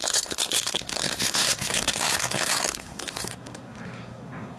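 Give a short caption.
A trading-card pack wrapper being torn open and crinkled by hand.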